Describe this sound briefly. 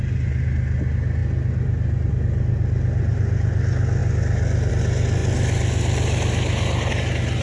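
Diesel freight locomotives running as a tank-car train passes close.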